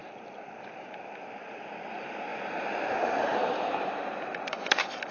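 Steady rushing outdoor noise that swells to its loudest about two and a half to three and a half seconds in and then eases off, followed by a few sharp clicks near the end.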